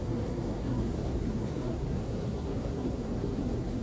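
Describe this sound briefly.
The WDM2 diesel locomotive's ALCO 16-cylinder turbocharged engine running steadily, heard from inside the cab as a loud, unbroken drone.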